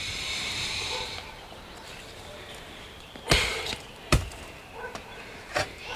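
A pick's metal head striking an adobe brick to split it: four sharp, separate blows in the second half, the first a little over halfway in.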